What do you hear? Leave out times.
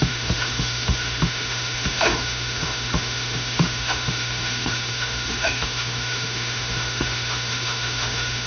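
Minced small onions frying in annatto oil in a small enamel saucepan: a steady sizzle, with irregular light taps and scrapes as wooden chopsticks stir them against the pan.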